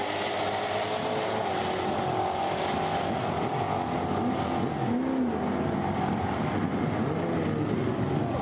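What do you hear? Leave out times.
Two drag-race cars launching off the line and accelerating hard down the strip, their engines climbing in pitch and dropping back at each gear change.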